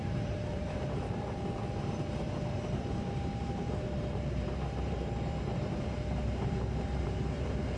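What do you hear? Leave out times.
Passenger train of executive coaches rolling past close by: a steady, loud rumble of wheels on the rails. A two-note tone keeps repeating in short beeps throughout.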